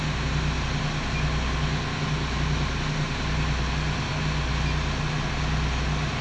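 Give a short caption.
Twin Cummins QSC 600 hp six-cylinder marine diesels running at idle as they warm up, heard from inside the wheelhouse: a loud, steady drone.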